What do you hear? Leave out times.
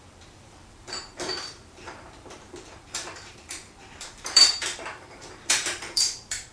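Small metal transmission parts and tools clinking and knocking as they are handled on a workbench: scattered knocks, a few with a brief metallic ring.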